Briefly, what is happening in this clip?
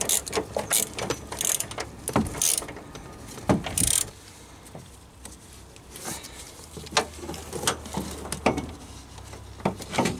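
Socket ratchet wrench clicking in irregular runs while undoing a rear shock absorber's top mounting bolt that is held with thread-locker.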